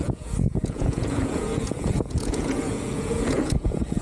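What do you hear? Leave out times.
Salsa Cassidy mountain bike descending a dirt trail at speed: wind rushing over the camera microphone, tyre noise, and the frame and chain rattling with sharp clacks over bumps.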